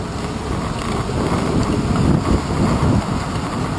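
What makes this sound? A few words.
wind noise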